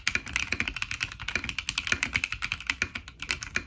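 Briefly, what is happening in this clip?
Fast, continuous typing on a Zepsody Rehouse60 stacked-acrylic 60% mechanical keyboard fitted with Iceberg switches and Akko clear ASA keycaps: a dense stream of keystroke clacks with only a few brief pauses.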